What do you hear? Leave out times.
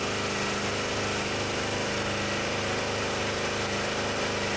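Kawasaki GA1400 portable generator being started.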